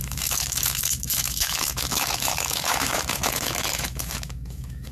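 Foil wrapper of a Topps Chrome baseball card pack crinkling and tearing as it is handled and ripped open. The crackling dies down about four and a half seconds in.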